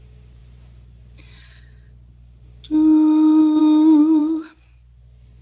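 A single hummed note, held for under two seconds about two and a half seconds in, wavering slightly at its end: the cantor giving the starting pitch of the hymn. Before and after it there is only a faint low hum.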